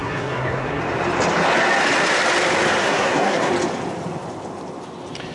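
A small motor railcar passing close by on the track. A steady engine drone comes first, then a loud rush of wheel-on-rail noise as it goes past, loudest from about one and a half to three and a half seconds in, dying away after.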